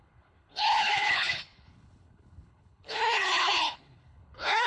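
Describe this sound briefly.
A doe goat in labour bleating loudly as her kid is delivered.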